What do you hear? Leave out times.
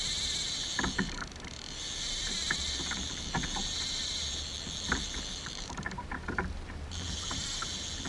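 Baitcasting-type fishing reel clicking irregularly while a hooked king salmon is played on a bent rod. A high hiss comes and goes in long stretches, over a low rumble of wind and water.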